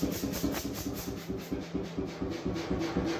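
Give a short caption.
1928 Beijer 13 hp single-cylinder hot-bulb oil engine running.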